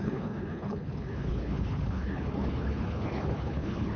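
Steady low outdoor rumble, with a faint knock of a fish knife on a wooden cutting board about a second in.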